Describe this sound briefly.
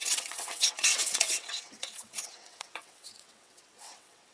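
Hands handling paper and metal die parts on a hardboard bench: paper rustling and a few light knocks.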